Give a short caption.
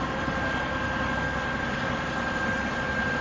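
Diesel locomotive engine running steadily at idle in a rail yard.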